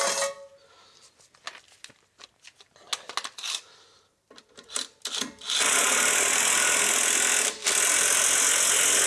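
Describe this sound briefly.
Metal tools clanking.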